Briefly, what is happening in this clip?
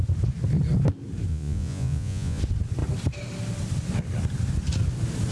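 A handheld microphone being handled and passed along. It gives a loud, low rumble with scattered knocks and clicks.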